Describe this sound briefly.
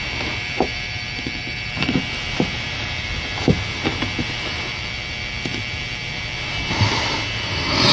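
Scattered small, sharp clicks and ticks of lock pins and stiff springs being fitted by hand into the pin chambers of an ASSA Twin 6000 brass cylinder.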